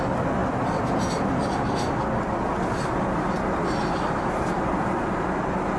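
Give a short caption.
Steady rushing cabin noise of an Airbus A380 airliner in cruise, heard from inside the cabin, with a few faint rustles and taps as a leather menu folder is handled and opened.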